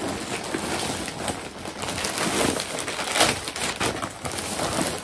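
Plastic mailer bag crinkling and rustling as hands rummage in it and pull at it, with irregular sharp crackles.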